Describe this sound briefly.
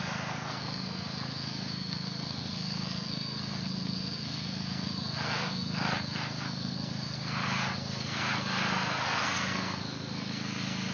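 Garden hose pistol-grip spray nozzle spraying water over a stacked plastic planter and the mulch around it.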